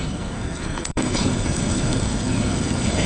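Sugar-and-vinegar pickling liquid in a stainless steel pot: faint stirring, a sharp click about half a second in, then a steady low hiss of the liquid boiling hard.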